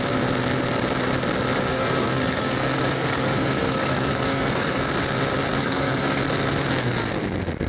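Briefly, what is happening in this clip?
Motorcycle engine running steadily on the move, its note sinking slowly.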